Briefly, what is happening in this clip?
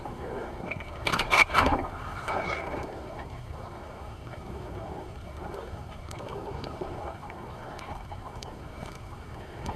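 Hands working a foot trap and its rebar drowning rod in shallow muddy water.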